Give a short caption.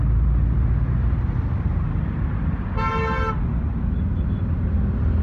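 Passing road traffic: car engines and tyres making a steady low rumble.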